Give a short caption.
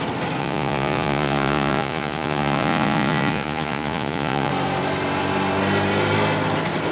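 Small moped engine running as the moped is ridden along.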